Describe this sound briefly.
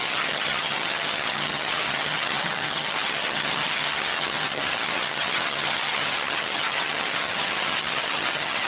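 Steady rain falling: an even, unbroken hiss with a few faint drop ticks.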